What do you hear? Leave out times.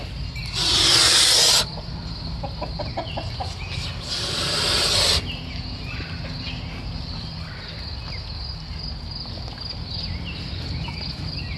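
Broody white domestic goose on her nest hissing in about nine short, sharp bursts, with a few soft calls in between. The hissing is her defensive warning at something close to the nest.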